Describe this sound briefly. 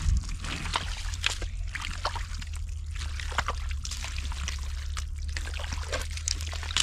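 Shallow water in a drained-down wetland pool being splashed and sloshed, with trickling and pouring water, in many short irregular splashes over a steady low rumble.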